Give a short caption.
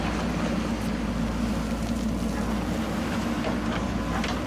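JCB 3DX backhoe loader's four-cylinder diesel engine running steadily under load as the backhoe arm digs and lifts a bucket of soil.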